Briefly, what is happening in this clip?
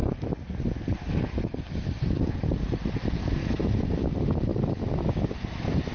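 Škoda 706 RTO bus's diesel engine running as the bus pulls slowly away, heavily buffeted by wind on the microphone.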